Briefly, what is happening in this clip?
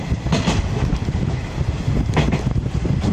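Running noise heard inside a 50-series locomotive-hauled passenger coach: a steady low rumble of wheels on rail, broken by frequent, irregular clacks as the wheels cross rail joints.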